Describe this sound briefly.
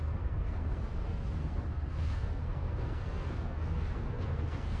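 Yamaha outboard motor running steadily, pushing a small boat across choppy sea.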